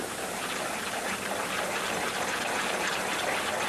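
Ice-rink ambience: a steady hiss of skate blades on the ice under a low murmur from watching onlookers, growing slightly louder.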